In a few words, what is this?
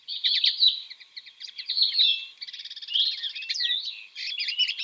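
shrike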